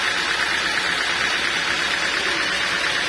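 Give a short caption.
Band sawmill cutting lengthwise through a large teak block: a steady sawing noise from the blade and motor.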